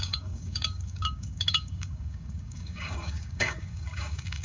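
A metal spatula clinks sharply against a plate and a steel karai about four times as chopped onion is scraped into hot oil. In the second half the onion sizzles in the oil while the spatula scrapes and stirs it.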